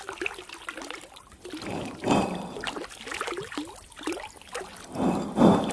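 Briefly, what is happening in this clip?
Water trickling and gurgling.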